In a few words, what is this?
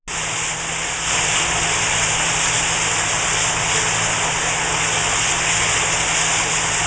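waterfall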